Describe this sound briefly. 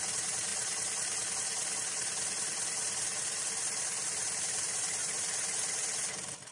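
Heavy-duty automatic bar-tacking sewing machine (HighTex 7273PLK/R) stitching through a thick safety rope.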